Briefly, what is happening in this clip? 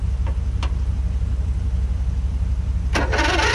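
Riding lawn mower's 21 HP engine running with a steady low rumble, fed from a spray can.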